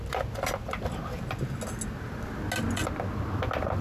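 Scattered sharp metallic clicks and clinks of outboard carburetors and their linkage being handled and pulled loose by hand, with a quick run of clicks near the end. The motor is not running: the carbs are coming off for cleaning.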